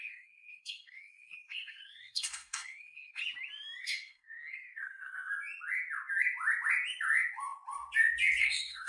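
White-rumped shama (murai batu) singing: a rapid, varied run of clear whistled notes and slurs mixed with a few sharp clicks. The phrases drop lower and come thicker in the second half.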